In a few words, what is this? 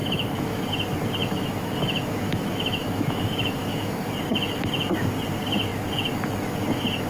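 insect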